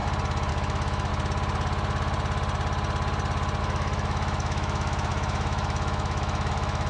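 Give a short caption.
Kohler Courage 26 engine of a Craftsman garden tractor running steadily, with a constant high whine over the engine note.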